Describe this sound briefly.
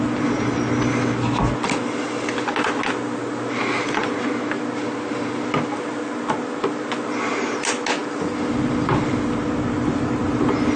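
Irregular sharp clicks and knocks, some in quick pairs, from a plug-in soldering iron being handled, plugged into the outlet and set with its tip on a tip thermometer, over a steady low hum.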